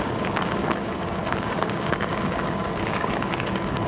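Lectric XP Lite e-bike riding over a gravel desert track: a steady crunch and rattle of the tyres and frame over small stones, dotted with many quick clicks.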